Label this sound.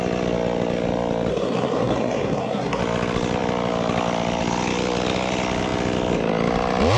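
chainsaw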